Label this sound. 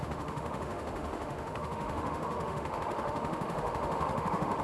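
helicopter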